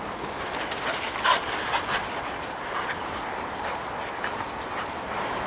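Two dogs playing in snow, giving a cluster of short yelps and whimpers about a half to two seconds in, the loudest near the middle of that cluster, over a steady background hiss.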